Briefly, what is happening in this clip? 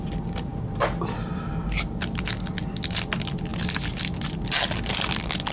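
A trading-card pack wrapper being torn open and crinkled, giving a rapid string of small crackles and clicks with a few louder snaps.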